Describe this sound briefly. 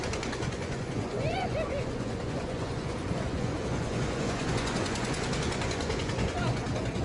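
Loud, steady rattling rush of noise while riding a moving fairground ride, the air and motion buffeting the phone's microphone.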